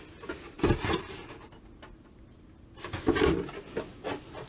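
Hard plastic toy being handled on a table, giving a light knock about a second in and then, after a quiet stretch, a short cluster of louder knocks and clatter about three and a half seconds in.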